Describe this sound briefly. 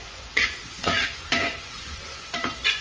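Onion, garlic and ginger sizzling in hot oil while a spatula stirs and scrapes them around the pan. There are about seven short scraping strokes over a steady sizzle, at the stage of sautéing the masala until it browns.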